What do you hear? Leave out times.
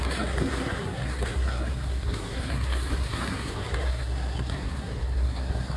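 Water lapping and trickling, with a low, uneven wind rumble on the microphone.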